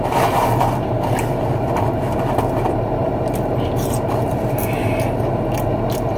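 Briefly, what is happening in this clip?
Steady low hum of an idling car heard inside the cabin, with scattered faint scrapes and rustles of fast-food packaging handled in the lap.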